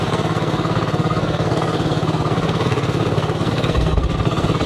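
Motor of a small outrigger boat (banca) running steadily under way, a fast even pulse of firing strokes, over a steady rush of wind and water.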